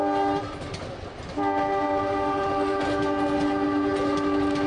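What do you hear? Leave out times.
Chicago and North Western F7A diesel locomotive's multi-chime air horn sounding the grade-crossing pattern: long, long, short, long.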